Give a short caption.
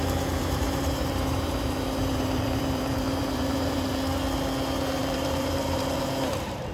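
Electric motors of an automated baking vending machine running as its internal arm moves.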